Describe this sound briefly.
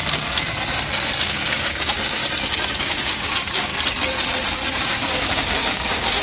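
Car-wash foam spraying steadily from a hand-held nozzle onto the car's body, a continuous hiss over a machine motor running steadily underneath.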